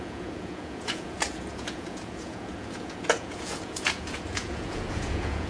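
A kitten's claws and paws scratching and scrabbling on a cardboard box as it moves about inside: a few short, sharp scratches and taps, the loudest about three seconds in, over a steady low hum.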